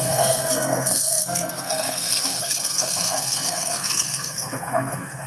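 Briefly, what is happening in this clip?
Wood lathe running with a steady hum while a hand-held turning tool cuts into the spinning wooden bottle's neck, giving a hissing scrape in bursts.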